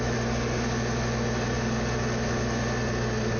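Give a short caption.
Polaris RZR 570's single-cylinder engine running at high revs.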